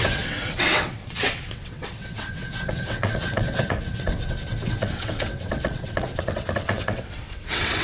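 Gray scouring pad scrubbed by hand over the crankcase half of a 2002 Arctic Cat ZR 800 engine, cleaning it up. A few louder scrubbing strokes about a second in and again near the end, with quieter scratching and small ticks in between.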